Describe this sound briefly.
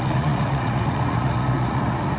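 New Holland Fiat 640 tractor's four-cylinder diesel engine running steadily under load, driving a wheat thresher through its PTO, the thresher running along with it. A steady drone carries a faint wavering whine, with a few brief low swells.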